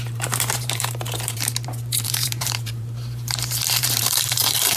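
Foil Pokémon booster pack torn open by hand: a loud crinkling tear starting just before four seconds in, after a few faint clicks of handling. A steady low hum runs underneath.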